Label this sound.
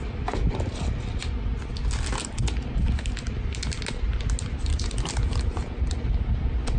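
plastic packaging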